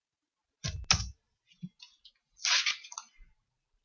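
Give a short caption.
Computer keyboard typing: irregular runs of keystroke clicks separated by short pauses.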